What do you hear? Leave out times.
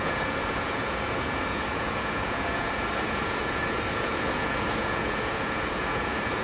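Rex S80A pipe threading machine running, its motor and gearing turning the pipe while the die head cuts a thread: a steady mechanical hum with a high whine.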